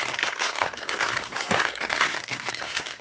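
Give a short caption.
Crinkly blue blind-bag wrapper crinkling as hands peel and work it open: a dense, continuous crackle of many small crinkles.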